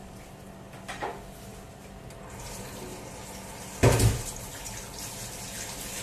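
Kitchen tap running into a stainless steel sink while hands are rinsed under the stream; the water starts about two seconds in. A light knock comes shortly before, and a loud, dull thump about three and a half seconds in.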